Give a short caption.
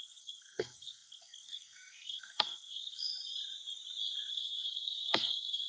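Steady shrill chorus of rainforest insects, with one high band over a lower buzzing band.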